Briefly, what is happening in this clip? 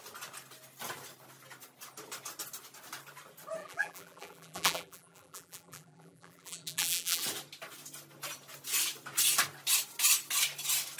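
A long-handled metal tool scraping dirt and debris along a concrete floor in repeated strokes.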